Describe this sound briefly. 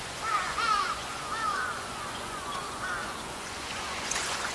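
Birds calling: many short, arching calls given in quick clusters, again and again, over a faint steady background.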